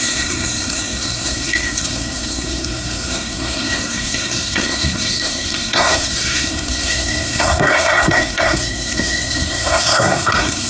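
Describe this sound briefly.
Hot electric skillet with browned steak residue.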